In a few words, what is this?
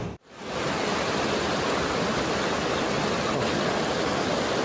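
river ambience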